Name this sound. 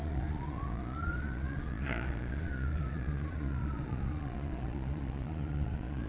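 siren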